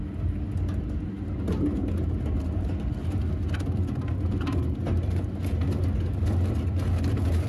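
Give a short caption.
WEIMA WL 6 single-shaft wood shredder running under load: a steady low drone from the drive, with the toothed rotor crunching and cracking scrap wood and offcuts into chips in irregular sharp cracks.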